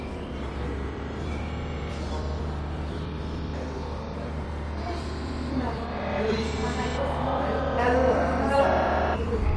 Via O. Caosi, Serra De Conti AN, Italia - Young couple quarreling masked for their privacy
Sony Dr 100. Sorry for editing with a Time Stretch Random plugin (Intelligent Device's Slip & Slide in dual mono mode w/differerent settings) to keep the listeners for understanding their dialogue, for privacy. Place with many swallows flying around.